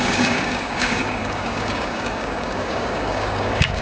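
Steady rushing outdoor noise with a faint low hum, and one sharp click near the end.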